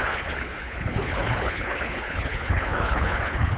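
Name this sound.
sea waves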